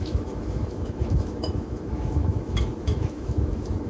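Raw ground turkey and chicken meatloaf mixture being scraped by hand from a glass mixing bowl into a glass baking dish: soft, irregular low thuds of the mixture dropping, with a few light clicks of glass and jewellery against glass.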